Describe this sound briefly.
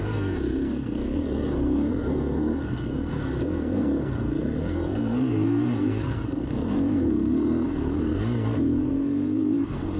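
Honda CRF four-stroke single-cylinder dirt bike engine revving hard as it is ridden over a rough trail.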